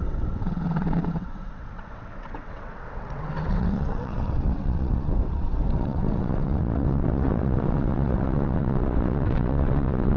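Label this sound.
wind noise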